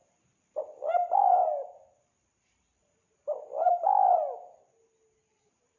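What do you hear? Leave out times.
Spotted dove cooing.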